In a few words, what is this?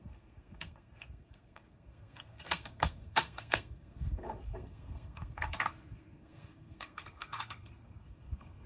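rifle handling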